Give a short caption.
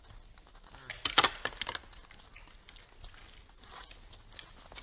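Rustling and crunching from red deer feeding at a hay pile in snow, pulling at the hay and shifting their hooves, in bursts.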